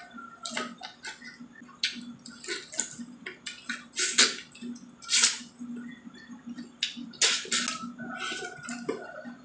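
Close-miked eating sounds from shrimp in cheese sauce eaten by hand: wet lip smacks, finger sucking and chewing, with a few louder sucking sounds midway and near the end.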